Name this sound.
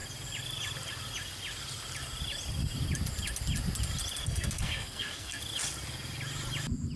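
birds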